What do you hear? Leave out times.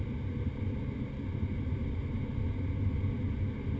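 Twin Pratt & Whitney PT6A turboprop engines and propellers of a Beechcraft King Air C90GTx running with a loud, steady drone, heard inside the cockpit.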